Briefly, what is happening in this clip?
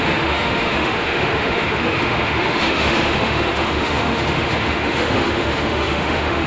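Sonalika tractor's diesel engine running steadily under load, driving a thresher through its PTO shaft, with the threshing drum running.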